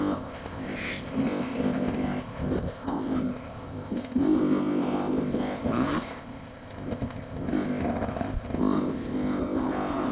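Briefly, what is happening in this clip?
GasGas enduro motorcycle engine heard close up from the rider's helmet, revving hard and easing off again and again, its pitch climbing and dropping in repeated sweeps through the run.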